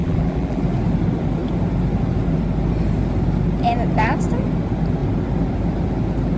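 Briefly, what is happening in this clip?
Airliner cabin noise: a steady, loud low rumble throughout, with a few brief snatches of voice over it.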